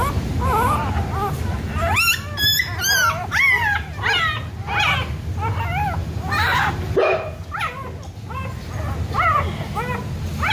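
Soaked young puppies whimpering and yelping: a string of short high-pitched cries that rise and fall in pitch, about one or two a second.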